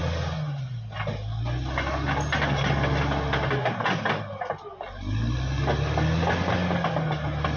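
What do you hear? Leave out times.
Caterpillar D6R XL bulldozer at work: its diesel engine running loud, the engine note rising and falling again and again as the load changes, over a constant rattle.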